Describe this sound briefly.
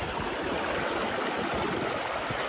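Sea surf washing onto the beach, with wind buffeting the microphone.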